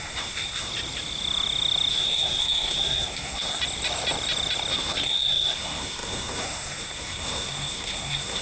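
Crickets trilling in a steady high tone, with a run of quick pulses about halfway through.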